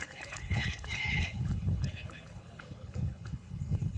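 Wind buffeting the microphone in a constant low rumble, with short high-pitched shouted calls from players on the field about a second in.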